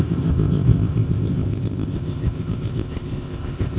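Bass boat running at speed: outboard motor's steady drone with the rush of wind and water over the hull.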